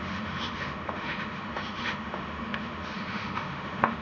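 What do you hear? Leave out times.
Drawing on paper: short scratching strokes and a few sharp taps at irregular intervals, over a steady faint electrical hum.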